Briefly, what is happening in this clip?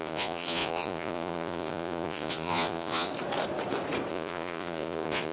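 Close-miked chewing of a crisp fried snack stick, with many sharp crackly crunches throughout.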